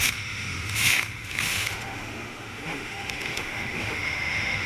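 Racing stand-up jet ski running at speed over choppy water, its engine and the rush of water and spray picked up by a camera mounted on the hull. The loud rush drops back about two seconds in, leaving a quieter engine note that wavers in pitch.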